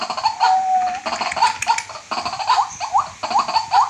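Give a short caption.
White-breasted waterhen calling: a run of short upward-sliding notes.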